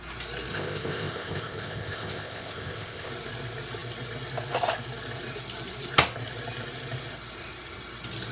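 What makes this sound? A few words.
water tap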